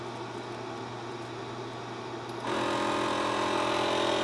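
A low steady hum, then, about two and a half seconds in, a louder steady mechanical hum with several held pitches comes in suddenly: a Dremel Digilab LC40 laser cutter running, ready to cut.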